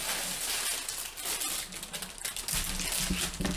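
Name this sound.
plastic bag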